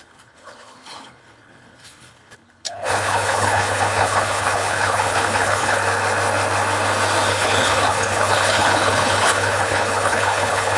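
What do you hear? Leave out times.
Belt sander running steadily while a small brass piece is pressed against the belt, grinding in short bursts.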